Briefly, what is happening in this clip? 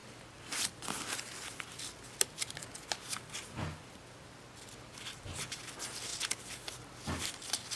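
Paper care tags and parka fabric rustling and crinkling as they are flipped and handled by hand, with scattered light clicks and a few soft thumps.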